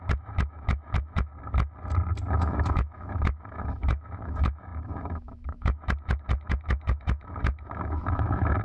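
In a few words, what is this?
paintball gun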